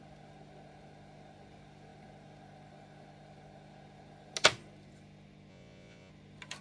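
Cassette transport of a vintage Hitachi TRK-5320E radio cassette recorder: a faint steady low hum, then a single sharp mechanical click about halfway through and two lighter clicks near the end.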